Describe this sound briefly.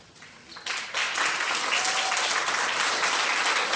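Audience of schoolchildren applauding.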